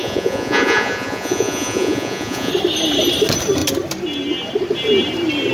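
Domestic pigeons cooing throughout in a wavering low run, with a short honk-like tone about half a second in and a single click near the middle.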